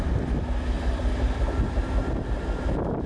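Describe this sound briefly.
British Rail Class 56 diesel locomotive running light engine, its Ruston Paxman V16 diesel engine running steadily as it passes. In the later part there is a run of sharp knocks from the wheels over rail joints and points.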